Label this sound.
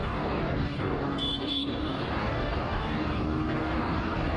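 motorcycle engine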